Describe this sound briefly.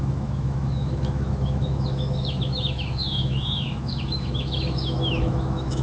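Light plastic clicks and rubbing as a rear wiper blade is handled and fitted onto its arm, with small birds chirping in the background.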